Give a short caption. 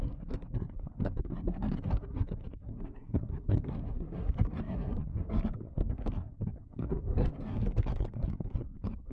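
Strong wind buffeting the camera microphone in loud, irregular gusts.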